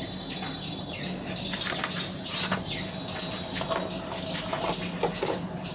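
High-pitched chirps from a small animal, repeating a few times a second without a break.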